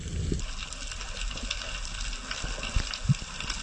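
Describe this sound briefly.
Underwater ambience picked up by a diving camera.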